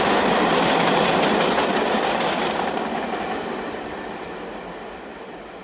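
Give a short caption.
An NYC subway train of R68/R68A cars passes through the station without stopping.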